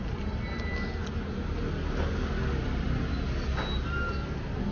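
Street traffic: a heavy vehicle's engine giving a steady low rumble close by, with a few brief high squeaks about a second in and again near the end.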